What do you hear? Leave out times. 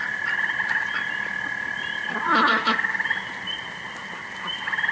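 Night frog chorus.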